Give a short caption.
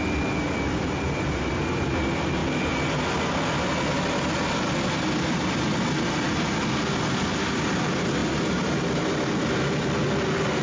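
Rotary drum dryer plant in operation, its burner firing.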